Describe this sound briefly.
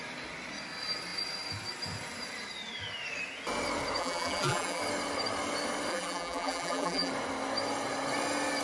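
Electric motors and gearboxes of radio-controlled model construction machines whining, the pitch rising and falling several times as they speed up and slow down.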